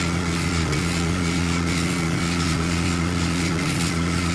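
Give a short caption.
K40 CO2 laser engraver raster-engraving: a steady low machine hum.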